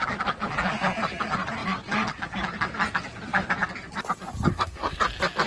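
A flock of domestic ducks quacking continually, many short calls overlapping as they come out of their pen.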